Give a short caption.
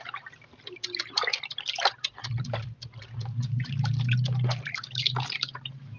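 Quick, irregular drips and small plops of shallow rice-paddy water.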